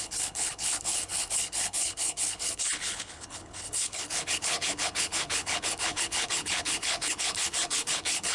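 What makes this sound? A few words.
file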